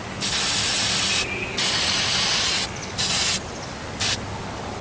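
Aerosol spray paint can hissing in bursts: a short puff, two longer sprays of about a second each, then two quick puffs.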